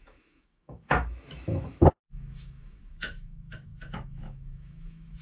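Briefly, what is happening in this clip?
Woden M130 bench vice being reassembled by hand: light metallic clicks and rubbing as the spindle and sliding jaw are handled.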